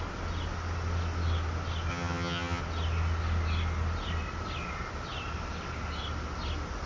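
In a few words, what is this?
outdoor ambience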